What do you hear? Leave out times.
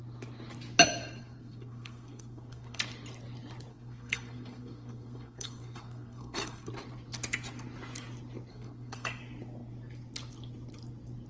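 Close-up chewing and wet mouth sounds of someone eating pasta, with short smacks and sharp clicks scattered throughout.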